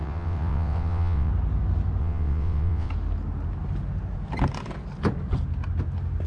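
Range Rover Sport's supercharged V8 idling with a steady low hum. A few sharp clicks come about five seconds in as the driver's door handle is pulled and the door unlatches.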